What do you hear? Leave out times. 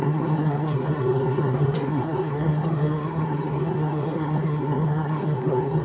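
Car idling at a standstill, heard from inside the cabin as a steady low hum that holds even throughout.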